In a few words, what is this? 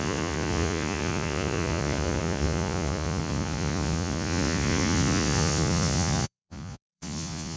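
background noise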